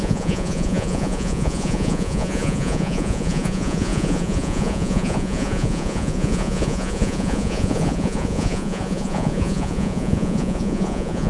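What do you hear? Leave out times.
Daewoo BS106 bus's diesel engine running steadily under way, heard from inside the driver's cab, with road noise.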